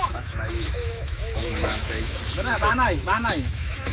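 Several people talking at a distance, with voices rising and falling most busily about three seconds in, over a steady low rumble.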